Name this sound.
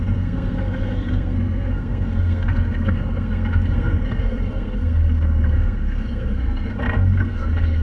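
dune buggy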